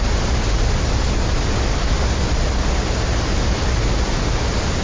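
Loud, steady rush of water from Niagara's Horseshoe Falls: a dense, even noise with a heavy low rumble underneath.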